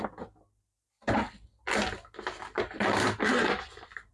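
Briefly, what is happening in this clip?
A bag of wheat flour crinkling and rustling in several bursts as flour is poured from it into a stainless steel bowl.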